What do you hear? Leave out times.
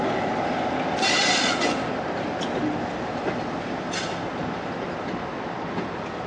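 A slow diesel-hauled train of coaches with a Class 47 locomotive at the rear rolling past over pointwork.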